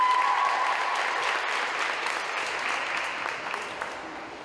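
Crowd applauding in a school gym, with a thin, high held tone over the clapping for about the first second. The applause slowly dies down.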